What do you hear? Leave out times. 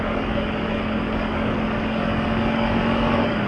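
Yamaha MT-07's parallel-twin engine with a Jeskap GP carbon exhaust running steadily at cruising speed in fifth gear, its note shifting only slightly a few times, over a steady rush of wind and road noise.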